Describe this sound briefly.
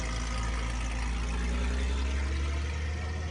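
Engines of light military four-wheel-drive vehicles driving past close by, one after another.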